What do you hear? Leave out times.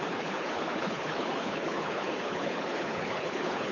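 Shallow mountain river rushing over and between boulders in small rapids: a steady, even rush of water with no breaks.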